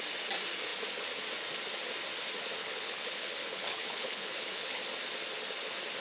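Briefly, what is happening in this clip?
Curry sauce sizzling and simmering in a metal pan on a gas hob, a steady hiss.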